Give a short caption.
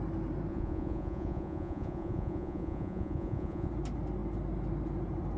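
Steady airliner cabin noise in flight: the even rush of engines and airflow heard from a window seat.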